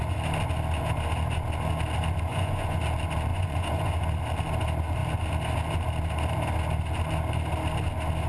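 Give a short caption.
Twin Mercury 496 Mag 8.1-litre V8 engines of a Formula 33 SS powerboat running steadily at wide-open throttle, about 60 mph, with the rush of the churning wake behind the stern.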